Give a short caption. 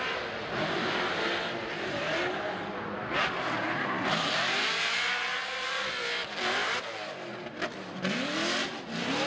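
A drift car's engine revs up and down again and again through a run, over a hiss of sliding, smoking tyres.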